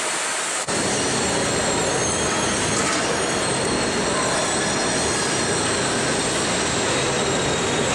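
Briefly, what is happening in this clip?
Rotary milking parlour running: steady machine noise of the turning platform and the milking equipment.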